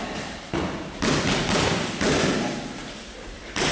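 Gloved kickboxing strikes landing on focus mitts: a series of sharp smacks, several in quick succession a little after the start, another near the end, each echoing in the hall.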